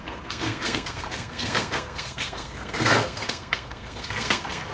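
Blue painter's tape being peeled off a router jig, a series of short, irregular rasping pulls, the loudest about three seconds in.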